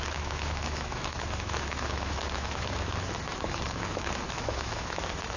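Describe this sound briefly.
Steady rain falling on umbrellas and wet pavement: an even hiss dotted with many small, sharp drop ticks.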